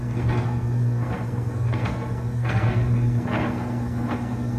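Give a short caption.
Semi-automatic pallet stretch wrapper running, with a steady electric motor hum and frequent irregular clicks and clatter from its drive.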